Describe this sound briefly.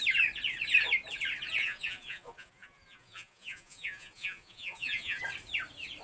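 Chickens calling: a dense stream of quick, high chirps.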